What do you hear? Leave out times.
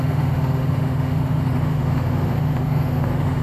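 Tarot 680 Pro hexacopter's electric motors and propellers giving a steady, even hum, picked up by the camera mounted on the drone.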